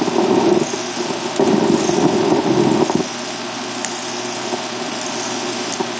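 Crackling, popping film noise from a hand-made 16mm sound film running through the projector, with many small clicks. About three seconds in it drops away as the clear film gives way to black film, leaving a steady low hum.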